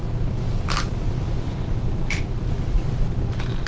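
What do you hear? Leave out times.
Plastic Lego bricks clicking as they are picked up and set down by hand during sorting.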